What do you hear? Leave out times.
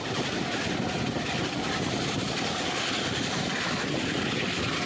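Steady rumble and clatter of a steam-hauled train's carriage wheels on the rails, heard from an open carriage window, with the steam locomotive working up the gradient ahead.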